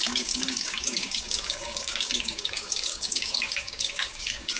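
Hot oil sizzling with a dense, irregular crackle of small pops as cornmeal-battered fish deep-fries.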